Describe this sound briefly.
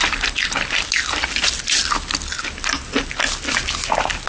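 Close-miked chewing of braised silkworm pupae (beondegi): a dense, irregular run of soft crunches and wet clicks as they are bitten and chewed.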